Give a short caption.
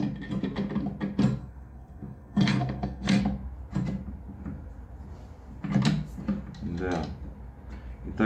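Clicks and knocks of metal on metal as the flip stop on an INCRA miter gauge's aluminium fence is handled and slid into position.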